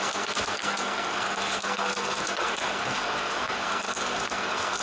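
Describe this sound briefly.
Tarot cards being shuffled and drawn from a deck by hand: a scatter of light, irregular clicks and snaps over a steady faint hiss and hum.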